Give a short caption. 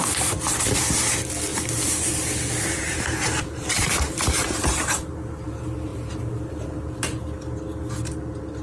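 Flour being tipped and tapped from its bag into a plastic measuring jug on kitchen scales: a few scattered rustles and soft knocks of the bag and jug over a steady low hum.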